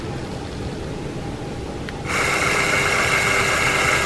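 Cordless drill starts a little over two seconds in and runs with a steady whine, gently boring a small pin hole through the wall of a cow horn toward its wooden plug.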